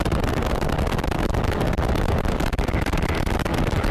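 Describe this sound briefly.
Steady wind rush and buffeting on the microphone of a motorcycle rider at speed, with the Kawasaki KRV 180 TCS's engine running underneath.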